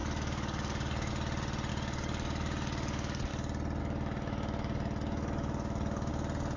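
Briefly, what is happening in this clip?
Engine of an outrigger motor boat (bangka) running steadily at constant speed, a loud even drone that does not change pitch.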